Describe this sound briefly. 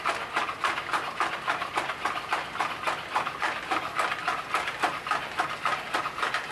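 Aldebaran NAO V4 humanoid robot walking on carpet: a rapid, regular run of small clicks and taps from its feet and joint servos.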